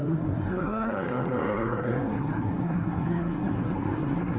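Honda CBR sport bike's inline-four engine running steadily at highway cruising speed, with wind and road rush on the microphone. A brief rising tone joins in about a second in and cuts off abruptly after about a second and a half.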